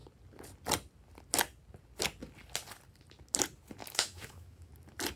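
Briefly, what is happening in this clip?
Glossy slime squeezed and stretched by hand, giving irregular sharp clicks and pops.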